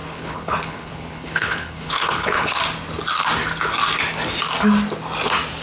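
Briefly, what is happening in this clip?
Close, loud crunching as a hard krupuk cracker is bitten and chewed.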